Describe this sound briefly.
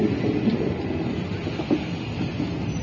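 Indian Railways passenger coaches rolling past at slow speed: a steady rumble of wheels on the rails that swells and fades in repeated waves, with scattered faint clicks.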